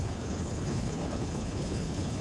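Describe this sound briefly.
Porsche Cayman GT4 Clubsport's 3.8-litre flat-six heard from inside the cabin, running hard at high revs, with heavy road and wind noise.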